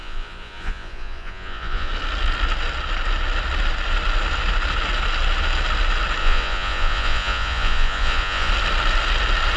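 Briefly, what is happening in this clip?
Wind rushing over the camera microphone and a gravity speed trike's wheels rumbling on asphalt during a fast downhill run.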